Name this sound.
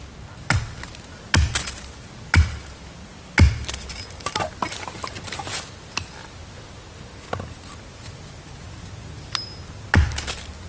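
axe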